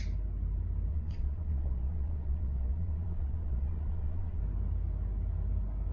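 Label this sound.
lighter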